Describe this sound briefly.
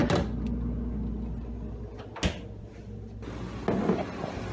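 Knocks and clinks of kitchen handling as a stemless glass and a screw-capped bottle are taken out and set down: about six separate sharp sounds.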